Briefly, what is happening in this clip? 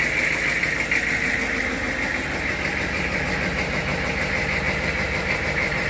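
Old dump truck's engine idling steadily, heard close to the chassis.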